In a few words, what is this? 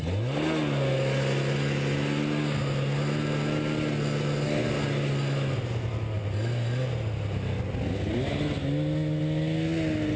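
snowmobile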